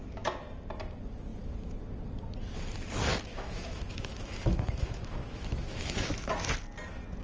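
Handling noise as the rear pad of a motorcycle split seat is pressed down and fitted onto the frame: a few scattered knocks and rustles, the strongest about two and a half seconds in and a low thump near the middle, over steady low background noise.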